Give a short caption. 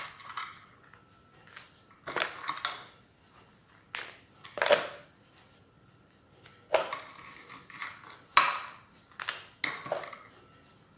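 Steamed sea crabs handled in plastic-gloved hands.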